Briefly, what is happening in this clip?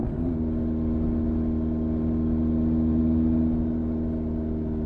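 Honda CB1300's inline-four engine running steadily at an even cruising pace.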